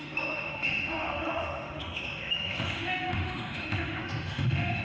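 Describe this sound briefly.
Basketball being dribbled on a hardwood gym floor, with sharp thuds at uneven intervals and high squeaks of sneakers on the court. Players' voices call out in the echoing hall.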